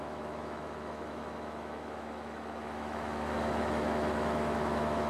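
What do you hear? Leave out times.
Paramotor engine and propeller running steadily in flight.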